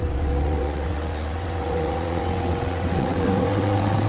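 Exhaust note of a Subaru Legacy 2.0GT spec B's EJ20 turbocharged flat-four, held at a steady raised engine speed, its pitch creeping slightly upward.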